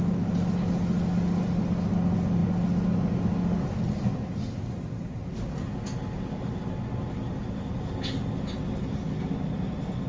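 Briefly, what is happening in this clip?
KiHa 40 series diesel railcar idling: a steady low engine drone.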